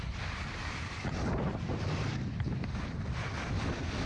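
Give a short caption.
Wind buffeting a moving action camera's microphone at speed downhill, a steady low rumble.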